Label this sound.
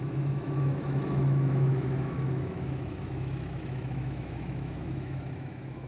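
diesel locomotive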